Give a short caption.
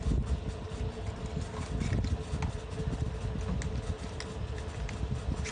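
Cardboard packaging and a clear plastic bag being handled, making scattered short clicks and crinkles, over a loud, steady low rumble of background noise.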